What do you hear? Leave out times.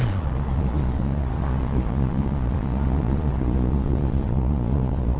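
Steady low rumble of a car driving on the road, heard from a car-mounted action camera, with wind buffeting the microphone.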